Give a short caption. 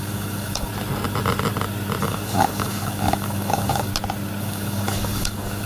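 A steady low hum with four sharp clicks.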